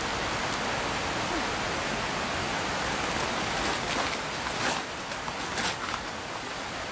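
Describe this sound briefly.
A steady, loud rushing hiss like running water.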